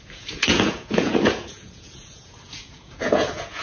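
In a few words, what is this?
plastic bottle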